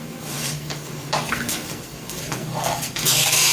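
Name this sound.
running water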